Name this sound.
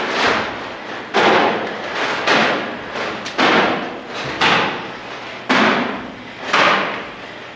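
clay bag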